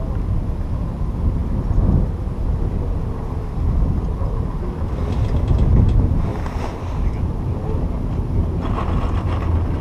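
Chairlift ride: wind rumbles steadily on the microphone, and the lift runs underneath. Bursts of fast rattling clicks come about halfway through and again near the end as the chair nears a lift tower, typical of the haul rope running over tower sheaves.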